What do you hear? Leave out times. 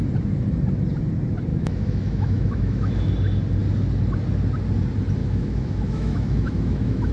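Steady low rumble with faint short chirps scattered through it, and two light clicks. No francolin call is heard.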